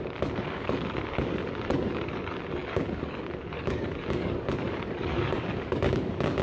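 Aerial fireworks going off in a rapid string of sharp bangs and crackles, about two or three a second, over a continuous rumble. It grows into a louder, denser burst of crackling about six seconds in.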